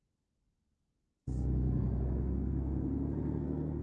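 After near silence, a motor vehicle's engine suddenly comes in about one and a half seconds in: a loud, steady low rumble of street traffic close to the recording phone.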